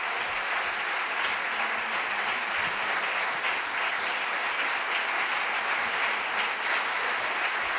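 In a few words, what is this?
applause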